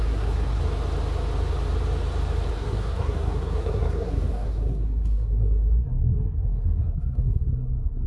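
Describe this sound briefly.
Automatic car wash heard from inside the car: a steady rush of water spraying over the body.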